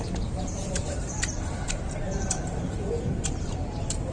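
Scattered sharp clicks, about six in all and irregularly spaced, as green oleaster fruit is eaten with wooden chopsticks from a plastic bowl. Faint bird chirps sound in the background.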